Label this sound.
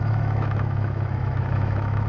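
motorcycle engine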